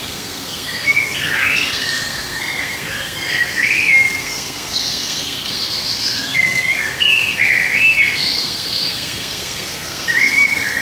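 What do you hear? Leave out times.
Hot oil frying pirozhki in a pan.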